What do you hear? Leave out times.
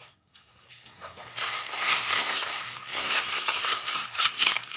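Packaging being crinkled and rustled by hand.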